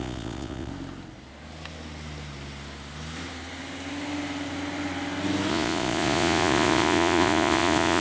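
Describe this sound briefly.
Off-road 4x4 SUV engines revving up and down under load as they climb a muddy slope, with tyre and mud noise.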